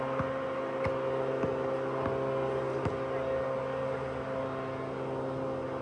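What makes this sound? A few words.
basketball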